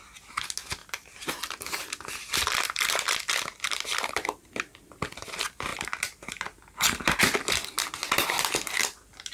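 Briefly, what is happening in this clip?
Hands opening a cardboard soap box and unwrapping the bar inside.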